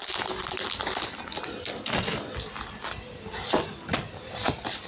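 Foil wrapper of a Pokémon card booster pack crinkling as it is handled. It gives way to scattered light clicks and taps of trading cards being handled.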